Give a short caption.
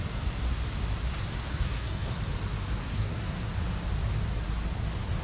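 Steady rushing noise with a heavy low rumble.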